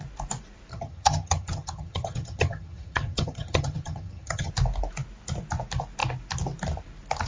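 Typing on a computer keyboard: an irregular run of key clicks, several a second, with brief pauses between bursts.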